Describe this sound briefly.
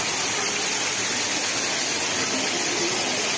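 Artificial waterfall: water pouring down a sculpted rock wall, a steady, even rush of falling water.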